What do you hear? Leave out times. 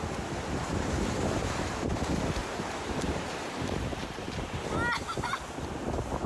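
Ocean surf washing up a beach, a steady rushing wash.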